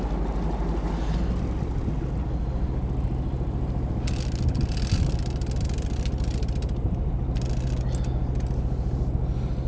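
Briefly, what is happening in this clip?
Boat engine running steadily with a constant low hum, with wind gusting over the microphone a few times.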